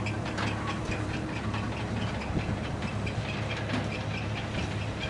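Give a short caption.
Convey-All TC1020 portable belt conveyor running, driven by its three-phase electric motor: a steady mechanical hiss and hum with a rapid, irregular rattle of clicks from the belt and drive.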